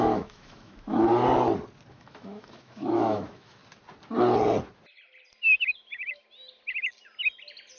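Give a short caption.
A run of animal calls.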